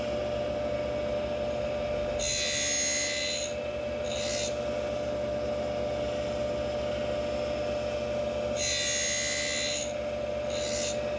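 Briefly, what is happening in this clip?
Tool post grinder's wheel running with a steady whine while grinding the teeth of a horizontal mill cutter.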